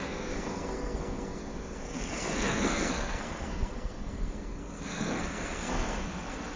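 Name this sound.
waves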